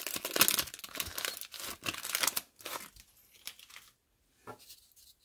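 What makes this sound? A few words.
foil wrapper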